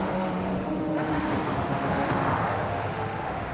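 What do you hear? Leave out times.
Road traffic crossing the drawbridge.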